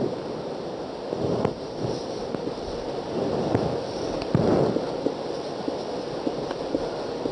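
Marker pen drawing on a whiteboard: scratchy strokes with a few sharp taps as the tip strikes the board.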